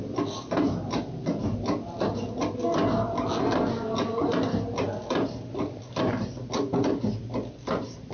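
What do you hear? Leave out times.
Manual lever-operated hydrostatic test pump being pumped by hand: repeated mechanical clicks and knocks from the lever and piston as it forces water into a plumbing line to pressurise it for a leak test.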